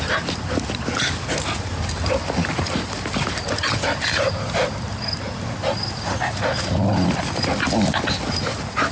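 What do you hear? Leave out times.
Two dogs play-wrestling: panting and scuffling.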